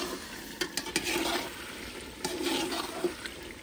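Metal ladle stirring and scraping chicken frying in oil in a metal pot, in three strokes, with sharp clicks of the ladle against the pot about a second in.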